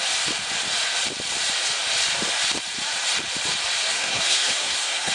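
Wind buffeting the camera's microphone: irregular low thumps and rumble over a steady hiss.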